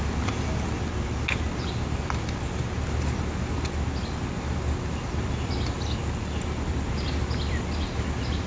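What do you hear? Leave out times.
Small clicks and ticks of a metal spatula against glass test tubes as crystals are scooped and tapped in.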